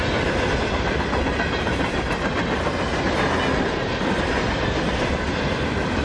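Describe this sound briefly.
Norfolk Southern freight train.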